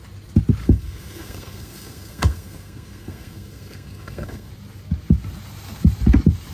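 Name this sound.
cargo floor board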